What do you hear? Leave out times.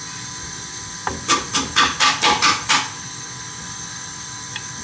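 Wooden spoon stirring thick porridge in a stainless steel saucepan, knocking and scraping against the pan's sides over a faint steady hiss.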